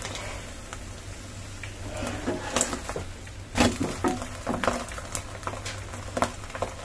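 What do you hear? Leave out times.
Egg omelette sizzling faintly in oil in a nonstick frying pan, with a plastic spatula now and then scraping and tapping against the pan as the omelette is spread and turned.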